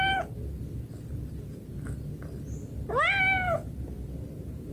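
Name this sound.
cat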